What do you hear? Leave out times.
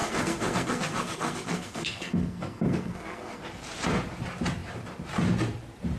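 Utility knife blade cutting through thick foam sponge in long strokes, a rasping rub, with scattered sharp taps throughout.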